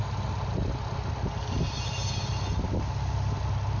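Nissan 350Z's V6 engine idling steadily, with a few faint clicks over it.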